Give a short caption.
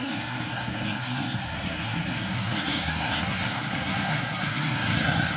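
Sonalika DI-50 RX tractor's diesel engine running steadily under load as it pulls its implement through a flooded paddy field. The note stays even.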